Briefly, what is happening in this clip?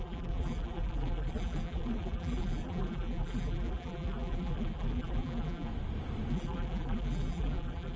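Steady engine and tyre rumble inside a bus cabin driving through a road tunnel, with a few faint, brief ticks now and then.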